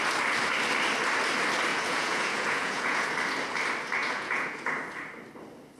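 Audience applauding, a steady clatter of many hands that fades away over the last second or so.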